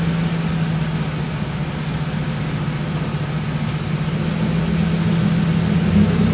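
Mitsubishi Fuso Rosa minibus's diesel engine running, heard from inside the passenger cabin as a steady low drone that dips a little and then grows louder near the end.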